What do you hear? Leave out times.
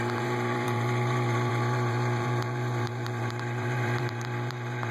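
Steady electrical hum of reef aquarium equipment, the pumps moving the water.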